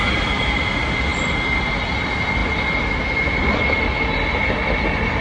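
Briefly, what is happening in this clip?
Trains moving slowly over curved junction pointwork.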